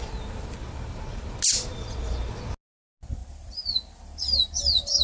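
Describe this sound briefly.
Yellow-bellied seedeater (papa-capim) singing: a fast phrase of high, quickly repeated down-slurred notes.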